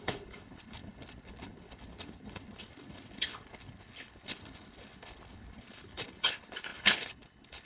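Lemon and onion sauce bubbling at a steady boil in a stainless steel skillet, with a utensil clinking against the pan several times, two louder clinks near the end.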